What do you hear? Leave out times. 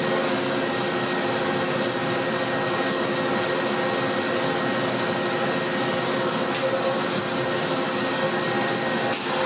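Mori Seiki SL8-C CNC turning center powered up and running, giving a steady mechanical hum with a few held tones, with faint clicks here and there.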